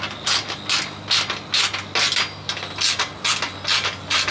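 Socket ratchet wrench clicking in short uneven runs, about two to three clicks a second, as a bolt clamping an aluminium cross-brace rail to a mount leg is tightened down a little.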